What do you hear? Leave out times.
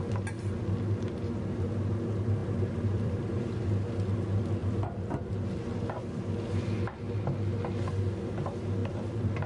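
Wooden spatula stirring and scraping food that is sizzling in a frying pan, with short clicks and scrapes of the spatula against the pan, over a steady low hum.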